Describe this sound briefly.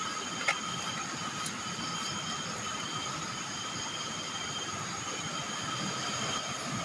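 Night insect chorus: several steady high-pitched trills, one of them pulsing on and off.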